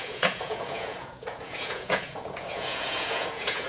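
Home gym cable machine clicking and clinking several times as its fly arms swing and the weight stack moves, with breathing.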